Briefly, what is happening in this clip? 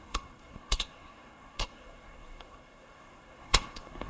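Scattered metallic clicks and taps of a screwdriver working the screws out of a Bell & Gossett Series 100 pump motor's metal bracket, irregularly spaced.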